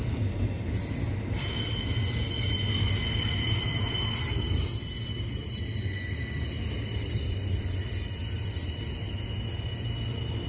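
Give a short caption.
Union Pacific intermodal freight train rolling past.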